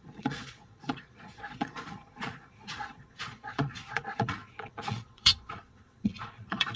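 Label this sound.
light housing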